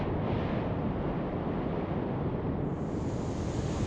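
Ocean surf breaking and washing up a sandy beach, a steady, continuous rush of water.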